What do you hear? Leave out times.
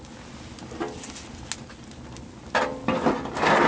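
Wood fire crackling in an open fire pit.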